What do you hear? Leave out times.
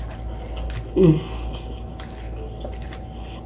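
Light clicks and scrapes of a plastic fork against a styrofoam takeout container as noodles are picked up.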